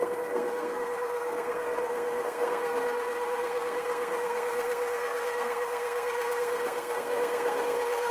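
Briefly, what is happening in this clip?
Tractor pulling a small-square hay baler across the field at a steady working speed: one unchanging mechanical whine over engine noise, growing louder.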